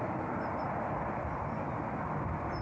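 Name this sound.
ambient noise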